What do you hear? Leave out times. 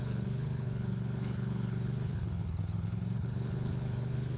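2006 Ducati Monster 620's air-cooled L-twin engine running at low revs with an uneven note while creeping between cars.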